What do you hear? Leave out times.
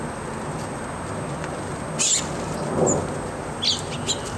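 Short chirps and chip calls of house finches and a white-crowned sparrow squabbling at a feeder, with wing flutters as birds dart in and out.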